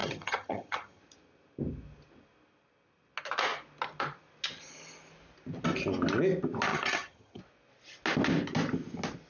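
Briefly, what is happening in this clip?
Hand tools and small parts being picked up, set down and worked on a wooden workbench.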